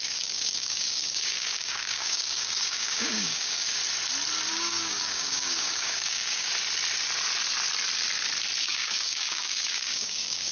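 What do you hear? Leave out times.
Water spraying steadily from a garden hose onto dry soil and a brush pile, a continuous hiss. Cattle low several times, some calls long and arching, others short and falling in pitch.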